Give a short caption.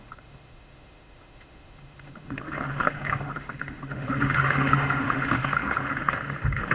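Kayak being paddled: paddle strokes in the water and water washing along the plastic hull, with scattered small knocks and drips.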